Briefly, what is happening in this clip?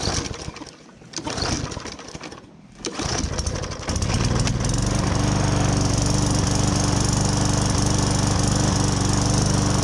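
Briggs & Stratton 450E overhead-valve lawn mower engine being pull-started: a few short bursts of cranking.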